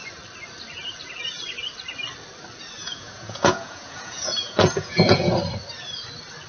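Three sharp clicks and knocks from a metal Super-8 movie camera body being turned over in the hand, coming in quick succession about halfway through, the last with a short dull rumble. Faint bird chirps run underneath.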